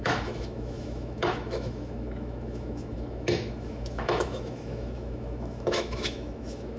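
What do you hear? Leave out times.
Kitchen utensil knocking and clicking against a pan or board in scattered, irregular strikes, about ten of them, over a steady low hum.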